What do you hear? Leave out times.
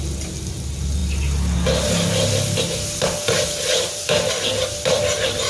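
Margarine melting and sizzling in an aluminium wok while a metal spatula stirs and scrapes the pan.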